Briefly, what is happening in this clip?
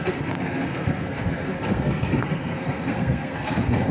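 Engine and road noise heard from a moving vehicle.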